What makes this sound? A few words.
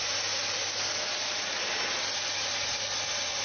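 fogger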